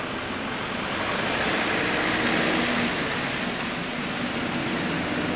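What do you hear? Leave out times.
Road traffic.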